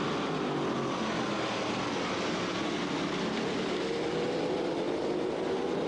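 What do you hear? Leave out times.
A pack of superbike racing motorcycles accelerating and passing, many engines revving up and down together through gear changes.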